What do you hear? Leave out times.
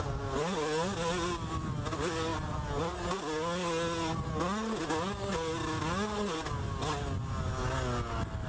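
Yamaha YZ125 two-stroke dirt bike engine ridden hard, its pitch climbing steeply through each gear and dropping off on shifts and throttle chops, over and over. Wind rushes on the bike-mounted microphone.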